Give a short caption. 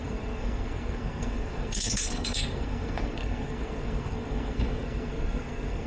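Small metal tools clinking together as they are set down on a desk.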